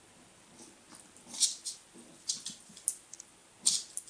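Several faint, sharp clicks spread irregularly, the loudest about one and a half seconds in and just before the end: a small dog's claws ticking on a tile floor as it shifts its feet.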